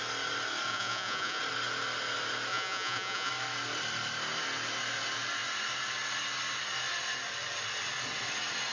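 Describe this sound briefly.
A handheld power tool cutting through the old exhaust hangers under the truck.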